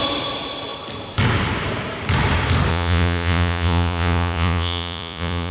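Basketball bounced repeatedly on a hardwood gym floor, about two bounces a second, each one echoing in the hall.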